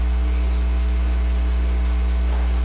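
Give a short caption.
A steady, low electrical mains hum with a stack of overtones runs through the sound feed, the loudest thing present.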